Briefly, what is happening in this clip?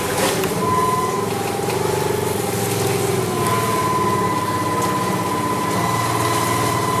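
Engine of a small canal ferry boat running steadily under way: a continuous low rumble with a held tone that drifts slowly up and down in pitch.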